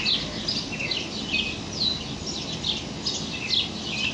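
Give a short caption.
Small songbirds chirping, many short, quick down-slurred chirps overlapping, over a low steady background rumble.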